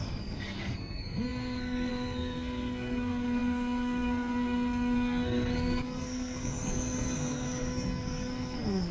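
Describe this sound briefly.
Brushless electric motor and propeller of an EasyStar RC model plane, heard from a camera on board: a steady droning hum over air rush, with a high whistle slowly rising and falling in pitch.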